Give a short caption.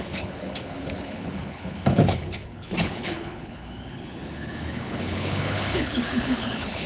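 Natural-gas automated side-loader garbage truck working: the engine runs and the hydraulic arm whines as it grips, lifts and empties a recycling cart. There are several sharp bangs from the cart and arm.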